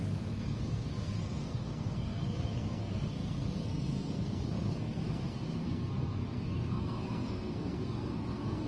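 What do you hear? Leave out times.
Road traffic of motorcycles and cars moving through a railway level crossing, a steady rumble of engines and tyres.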